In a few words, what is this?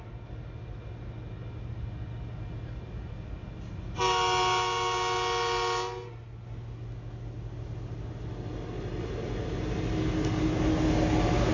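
freight train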